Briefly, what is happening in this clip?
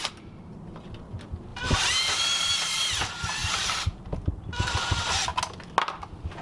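Cordless power tool running in three short bursts as it spins out oil pan bolts. Each burst is a whine that rises in pitch as the motor spins up and falls as it stops.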